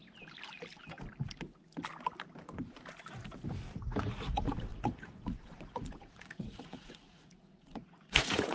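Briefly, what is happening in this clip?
Kayak paddling: the paddle blade dipping and dripping in the water, with scattered light knocks and clicks of paddle and gear against the NuCanoe Frontier's plastic hull.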